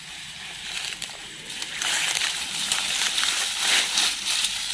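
Dry branches and dead leaves rustling and crackling as a man pulls at and rummages through a brush pile, getting louder about two seconds in.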